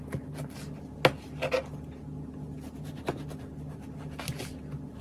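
Knife sawing through a crusty baguette: quiet rasping and crackling of the crust, with three sharp clicks spread through it.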